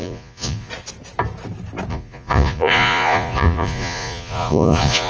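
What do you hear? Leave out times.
Open-end wrench working a brake line fitting on a disc brake caliper: irregular metallic clicks and taps as the wrench is fitted and pulled, with scraping and rubbing in between.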